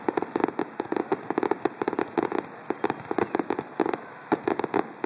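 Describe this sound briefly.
Fireworks grand finale.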